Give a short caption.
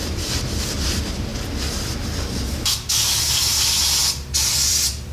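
Aerosol spray can hissing in three bursts.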